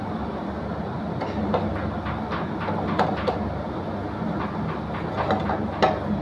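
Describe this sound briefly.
Fried rice being tossed and stirred in a frying pan: the spatula clacks and scrapes against the pan again and again.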